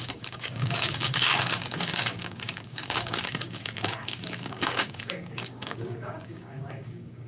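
Foil wrapper of a Panini Select basketball card pack crinkling and tearing as it is ripped open and the cards are pulled out. The crackling is loudest about one and a half seconds in and dies away in the last two seconds.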